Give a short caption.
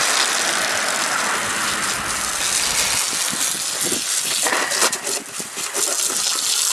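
Garden hose spray nozzle jetting water steadily against an air conditioner's condenser coil, flushing dirt and coil cleaner out of the fins.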